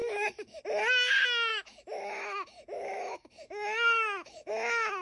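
Infant crying hard while being vaccinated: a run of loud wails of about a second each, each rising and falling in pitch, with short gasps for breath between them.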